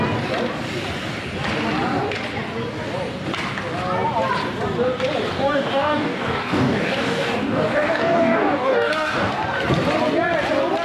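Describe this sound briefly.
Ice hockey game: overlapping shouts and chatter from spectators, with sharp clacks of sticks and puck on the ice throughout.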